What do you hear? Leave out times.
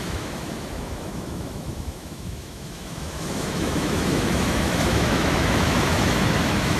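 Sea surf breaking and washing on a pebble beach, the rush of water swelling and fading with each wave.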